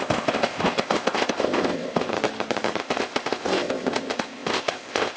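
A string of firecrackers hung beneath a hot-air balloon going off in rapid, continuous crackling pops.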